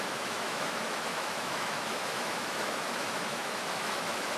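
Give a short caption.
Mountain river rushing through small rapids over rock ledges and boulders: a steady, loud rush of white water.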